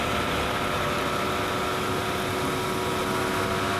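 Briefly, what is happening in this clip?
Numatic Henry Hound HHR 200 canister vacuum cleaner running steadily with a whine, its turbo electric brush head being pushed over carpet.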